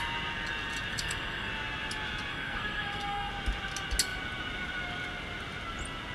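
Sharp metallic clicks of zipline harness gear, carabiners and trolley being handled and clipped onto the steel cable, a handful spread over the first half. Beneath them runs a faint high whine that slowly falls in pitch and fades.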